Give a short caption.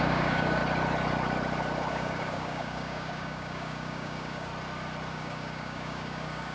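Engine-driven welder running steadily while the drip-line felt bracket is welded onto the steel head frame of a Wood-Mizer LT15 Wide sawmill.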